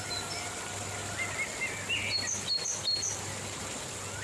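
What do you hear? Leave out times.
River rapids rushing over rocks in a steady wash.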